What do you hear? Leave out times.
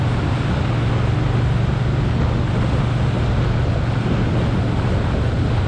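Motorcycle engine running at a steady cruising pace under way, its low note holding nearly level, with wind rushing over the microphone.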